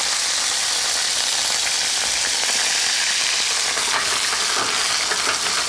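Young fern shoots frying in hot olive oil in a pan, a steady sizzle with a cluster of sharper crackles about three and a half to four and a half seconds in.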